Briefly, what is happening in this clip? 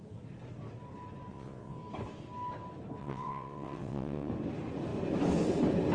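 Narrow-gauge slate wagons rolling along the track, clattering with repeated clicks from the wheels on the rail joints.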